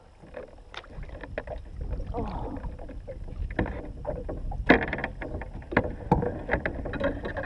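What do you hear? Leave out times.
Kayak paddling.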